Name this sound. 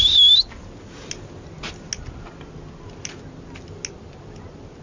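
human whistle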